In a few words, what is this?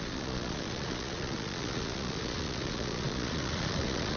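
waves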